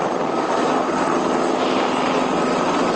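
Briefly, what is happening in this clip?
Military helicopters' turbine engines and rotors running, in several segments that change abruptly.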